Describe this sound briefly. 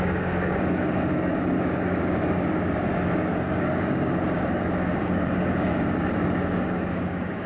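Diesel engines of semi-trucks hauling cattle trailers running steadily at idle and low speed, a steady low hum.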